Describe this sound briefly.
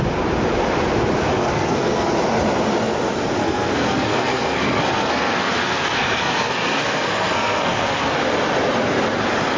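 A long container freight train passing close by at speed.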